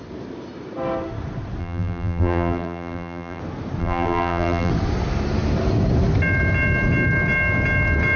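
Nathan K5LA air horn on an NJ Transit GP40PH-2B diesel locomotive sounding three blasts, each longer than the last, over a low rumble that grows louder as the train approaches. About six seconds in, a bell starts ringing rapidly and steadily.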